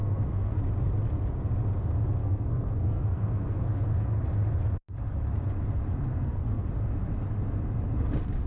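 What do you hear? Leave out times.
Steady low road and engine rumble heard inside a moving van's cabin.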